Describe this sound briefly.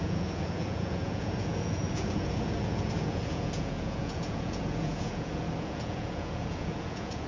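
Double-decker bus running, heard from the upper deck.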